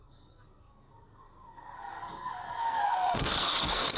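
Car tyres screeching under hard braking, the squeal growing louder over about two seconds, then a loud crash of a collision about three seconds in, with several sharp impacts.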